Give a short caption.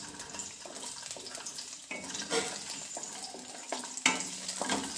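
Cashew halves sizzling in hot ghee in a nonstick kadhai, with a steady hiss. A wooden spatula stirs them, tapping and scraping against the pan in frequent short knocks, a few of them sharper.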